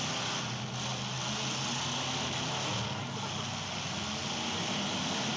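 Demolition derby pickup trucks' engines running and revving together, a loud, steady engine noise with no single crash standing out.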